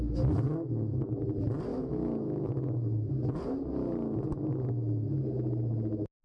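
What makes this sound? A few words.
car engine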